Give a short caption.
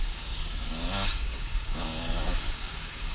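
ATV engine running while being ridden over a rough trail, its revs rising and falling repeatedly, with rattling over rocks and heavy wind rumble on the helmet-mounted microphone.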